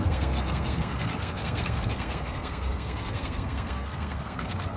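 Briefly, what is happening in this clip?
Paper seed packet being shaken over bare soil: small seeds rattle inside it and the paper rustles in quick repeated shakes as wildflower seeds are scattered.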